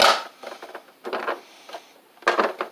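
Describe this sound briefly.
Plastic toy garbage truck being handled and moved on a wooden surface: scattered clicks, knocks and plastic rattles.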